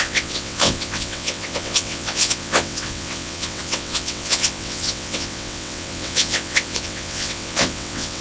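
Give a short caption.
Trading cards being handled and sorted on a desk: scattered, irregular light clicks and taps of stiff cardboard cards against each other and the table, over a faint steady hum.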